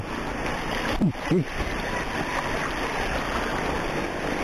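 Wind buffeting the microphone over sea waves, a loud, steady rumbling rush. About a second in, a brief wavering sound rises and falls.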